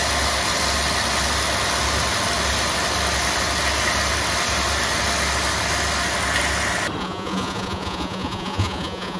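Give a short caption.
A vehicle engine running steadily at a low, even hum.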